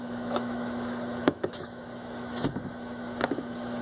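Small plastic toy figure being flicked and clattering onto a granite countertop, a few scattered clicks and knocks, the loudest about one and a half seconds in, over a steady low hum that drops out for a moment in the middle.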